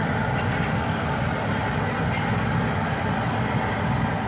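Potato sticks deep-frying in a large wok of bubbling oil: a steady sizzle over a constant low rumble.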